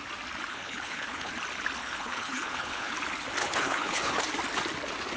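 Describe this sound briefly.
Creek water flowing with a steady trickling hiss.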